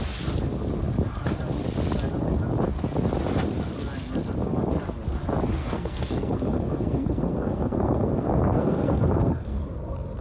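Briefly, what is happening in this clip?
Wind buffeting the microphone on a boat at sea, over the wash of waves against the hull.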